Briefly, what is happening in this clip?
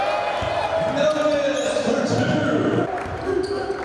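Live basketball game sound in an echoing gymnasium: a ball dribbling on the hardwood court, with shouting from players and the crowd.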